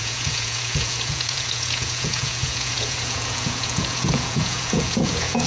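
Sliced onions and whole spices sizzling in hot mustard oil, stirred with a wooden spatula. Small clicks of the spatula run through it, with a few louder knocks against the pan near the end.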